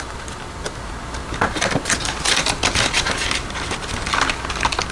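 Paper bills being handled: rustling and crinkling with scattered sharp taps and clicks, busiest about one and a half seconds in and again around the middle.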